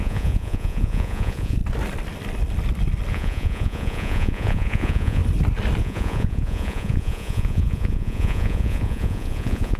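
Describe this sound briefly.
Wind buffeting a GoPro's microphone during a fast mountain-bike descent, a steady heavy rumble. Mixed in is the irregular clatter of tyres and bike over loose gravel and stones.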